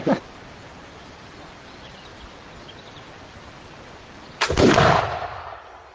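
Flintlock musket firing: two sharp cracks a fraction of a second apart, about four seconds in, then the report dying away over about a second.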